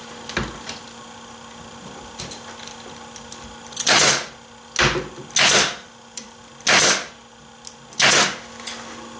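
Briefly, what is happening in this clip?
Pneumatic upholstery stapler firing staples into the wooden seat rails to fasten jute webbing: about a dozen sharp, loud shots, several in quick succession, with gaps of quiet between. Softer snips and handling sounds come between the shots as the webbing is cut with shears.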